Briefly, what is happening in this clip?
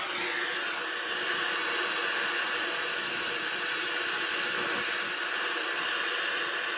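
Handheld gas torch burning with a steady hiss while its flame heats a copper pipe joint for soldering.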